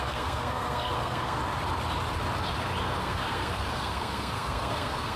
Im Gruga Park in der Vogelfreiflug Anlage. Die Klänge der Vogelstimmen und das Plätschern einer kleinen Fontäne im Vogelteich. Ein Flugzeug überquert die Anlage.
Inside the Gruga Park in an areal where birds are caged but are enabled to fly around. The sound of the bird voices and the water sounds of a small fountain inside the small bird lake. A plane is crossing the sky.
Projekt - Stadtklang//: Hörorte - topographic field recordings and social ambiences